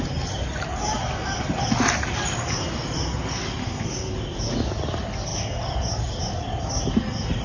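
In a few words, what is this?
insect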